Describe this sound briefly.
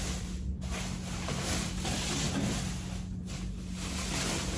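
Rustling, scraping and clattering of items being handled and moved about while unpacking, with a few sharper knocks, over a steady low electrical hum.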